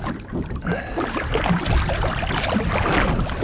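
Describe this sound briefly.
Wind buffeting the microphone and water slapping and splashing against a small boat's hull in a choppy sea, with irregular small knocks.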